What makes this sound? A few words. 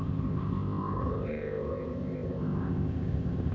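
motorcycle engine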